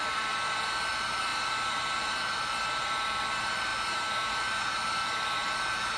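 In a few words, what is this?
hair dryer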